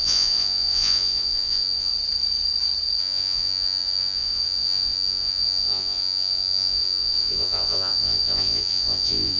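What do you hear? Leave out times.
A steady, high-pitched whine that holds one pitch throughout.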